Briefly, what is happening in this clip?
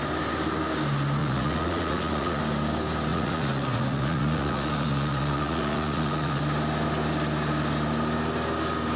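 Vehicle engine heard from inside the cab, running under load as it climbs a rocky dirt track, its pitch rising and falling, with a steady high whine alongside.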